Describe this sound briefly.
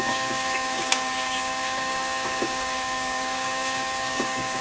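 Steady hum from an egg incubator, with sharp taps scattered at irregular intervals and short faint cheeps from a newly hatched duckling bashing its beak against the edge of its brooder box.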